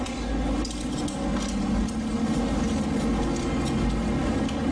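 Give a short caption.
A steady mechanical hum like an idling engine, holding several even tones throughout, with scattered light clicks from a screwdriver turning the terminal screw of a plastic light switch.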